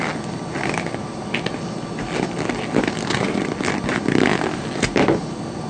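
A rubber BlackBerry replica being handled and squashed against a tabletop: scattered rubbing and scraping noises, a sharp knock about two and a half seconds in, and two louder scrunching bursts near the end.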